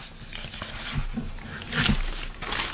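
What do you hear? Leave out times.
Paper rustling as the pages of a notebook are handled and turned, in a few short rustles.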